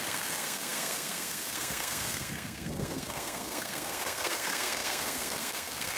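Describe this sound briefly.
Skis scraping and hissing over hard-packed snow as the skier descends, swelling louder several times, with wind rushing over the microphone.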